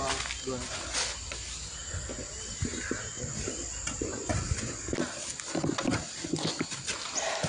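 Hoes chopping into and dragging through a heaped mix of soil, compost and cocopeat, with irregular sharp knocks of the blades from about halfway on. Faint voices at the start.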